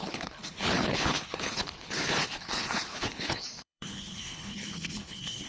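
Woven plastic fertilizer sack rustling and crinkling as it is shaken and handled, in irregular bursts. About four seconds in it cuts off abruptly, and a quieter steady hiss with thin high tones follows.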